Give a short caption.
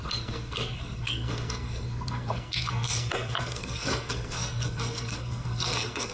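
Close-miked biting and chewing of crisp biscuit sandwiches with a dark rice filling: a dense, irregular run of crunches and clicks.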